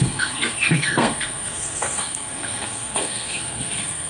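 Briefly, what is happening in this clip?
A fork clicking and scraping on a plate as food is picked up, a few scattered taps over a faint steady high-pitched whine.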